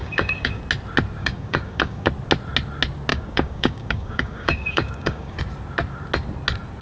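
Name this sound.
knife chopping wood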